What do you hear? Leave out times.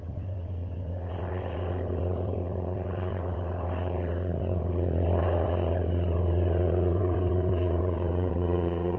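Cessna 172's single piston engine and propeller at climb power just after takeoff, growing louder as the plane comes overhead. The engine's pitch drops as it passes and climbs away.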